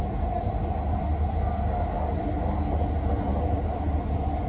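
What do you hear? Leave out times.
Vancouver SkyTrain car running along the guideway, heard from inside the front of the train: a steady rumble with a constant hum above it.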